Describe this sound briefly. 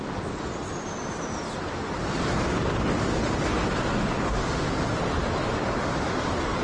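Ocean surf washing and breaking against coastal rocks.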